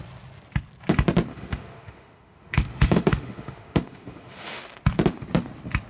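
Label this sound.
fireworks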